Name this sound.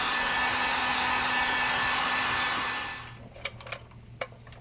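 heat gun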